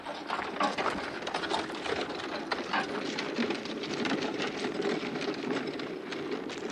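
A loaded handcart rattling and knocking as it is hauled along a paved road, a dense irregular clatter of clicks over a steady rumble.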